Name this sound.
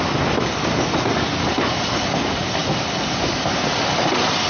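steam train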